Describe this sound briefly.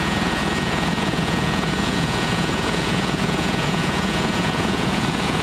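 Airbus H145 twin-turbine helicopter running on the ground with its main rotor turning: a steady turbine whine with thin high tones over the low beat of the rotor.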